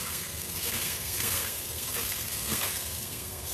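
Gloved hands mixing pork belly chunks in soy-and-five-spice marinade in a stainless steel tray: continuous wet squelching of the meat with rustling of the plastic gloves.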